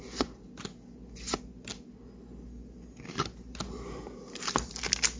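Yu-Gi-Oh! trading cards being handled and flipped through by hand, with a few light card clicks and snaps spread out, then denser soft rustling and ticking near the end.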